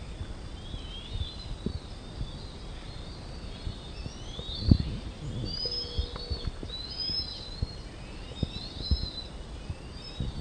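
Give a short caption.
Birds chirping: many short, high, wavering calls repeat and overlap throughout. A few low rumbles and knocks come in.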